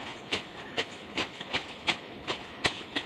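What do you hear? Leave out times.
Weeds and undergrowth being cleared by hand.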